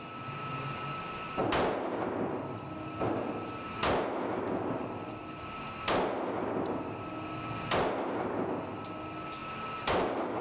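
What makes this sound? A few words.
pistol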